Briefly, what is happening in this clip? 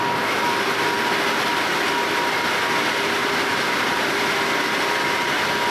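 Steady rushing of electric air blowers keeping the inflatable target boards inflated, with a faint steady hum under the air noise.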